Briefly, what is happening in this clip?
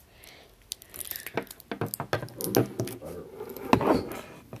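Crinkling, tearing and clicking of plastic packaging as a tub of bouncing putty is worked open by hand, with scattered handling noises.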